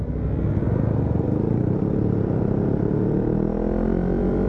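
Yamaha R25's 250 cc parallel-twin engine pulling hard under acceleration, its note climbing steadily in pitch as the bike gathers speed.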